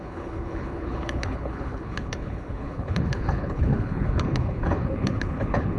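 Mountain bike rolling along a paved street: low tyre and wind noise with scattered light clicks and ticks from the bike, starting about a second in.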